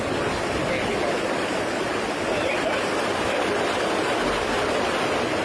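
Rushing, churning water around a river-rapids ride raft: a steady wash of water noise throughout.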